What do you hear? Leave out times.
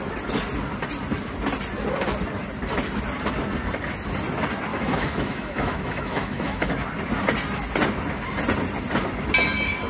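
Train rolling along with steady wheel rumble and rail clatter.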